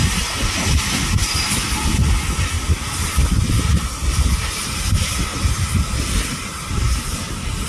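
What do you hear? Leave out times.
GWR 4500 Class 2-6-2 Prairie tank steam locomotive hissing steam steadily as it moves slowly along the track, with low rumbling underneath.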